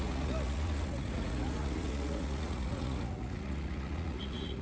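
Diesel tractor engine running, a low rumble whose pitch shifts up and down in the first few seconds, with voices of people around it.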